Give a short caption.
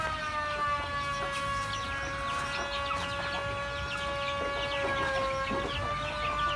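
Young chickens clucking and peeping while they peck at chopped greens, with many short calls.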